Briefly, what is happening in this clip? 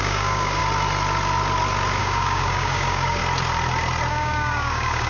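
Diesel engines of a Mahindra Thar 4x4 and a Swaraj 735 tractor running hard and steady under full load as the two pull against each other on a chain, with the Thar's tyres spinning in loose dirt.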